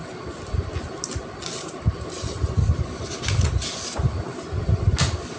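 Sheets of paper being handled and slid across a table, with several short rustling swishes and soft low bumps.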